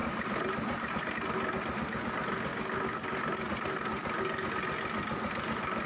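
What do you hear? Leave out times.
Engine-driven plastic recycling machinery running steadily: a plastic grinder and washing line, with a steady high tone through the din.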